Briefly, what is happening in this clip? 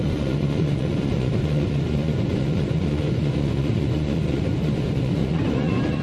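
Steady cabin noise of a Boeing jet airliner descending, heard from inside the cabin beside the engine: a constant low rumble of engines and airflow.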